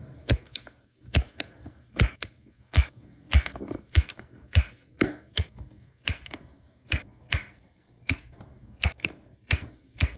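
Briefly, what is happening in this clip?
A plastic diamond-painting drill pen clicking as it presses faceted resin drills one at a time onto the sticky canvas.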